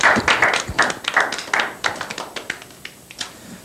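Scattered hand clapping from a few people in a small studio, dense at first and then thinning out and fading over about three seconds. A single sharp knock comes near the end.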